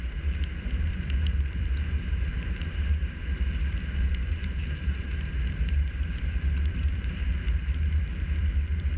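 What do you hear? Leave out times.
Car driving on a wet road, heard through a GoPro mounted on the hood: a steady low rumble of road, engine and wind on the camera housing, with scattered faint ticks of raindrops.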